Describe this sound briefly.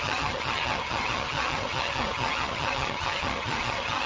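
Mercedes-Benz OM606 inline-six diesel turning over on its starter motor, cranking steadily at length without settling into a run, on the first start attempt of a freshly rebuilt engine.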